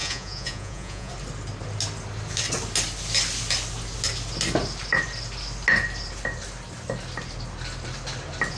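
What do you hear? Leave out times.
Irregular clinks and knocks of metal utensils against a large steel tray and in a mortar as som tam is stirred and handled, a few of them ringing briefly.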